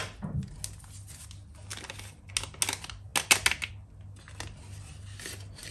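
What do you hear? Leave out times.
Small paper sachets of baking powder and vanilla sugar being torn open and crinkled by hand, in several short bursts of sharp paper rustling as the powder is shaken out over a mixing bowl.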